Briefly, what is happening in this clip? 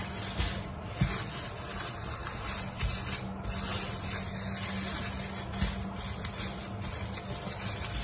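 Plastic freezer bag crinkling and rubbing under hands as a biscuit-cake log is rolled and shaped inside it and the bag's end twisted, with a few soft knocks against the countertop.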